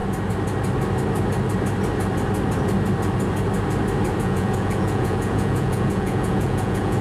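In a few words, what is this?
train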